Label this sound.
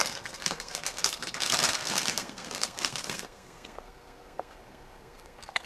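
dog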